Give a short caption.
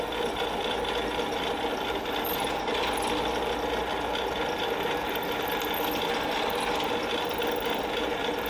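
Drill press running steadily, spinning a small metal part in its chuck down onto a stationary drill bit clamped in the vise.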